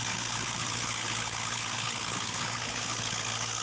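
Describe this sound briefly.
Mahindra 575 tractor's diesel engine running steadily under load, pulling a 7-foot Shaktiman rotavator through dry field soil. The tractor handles the 7-foot rotavator well without straining.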